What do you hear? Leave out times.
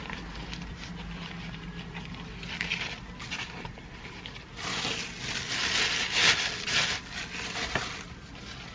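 Thin plastic bags and paper wrapping crinkling and rustling in uneven bursts as food is unwrapped and handled.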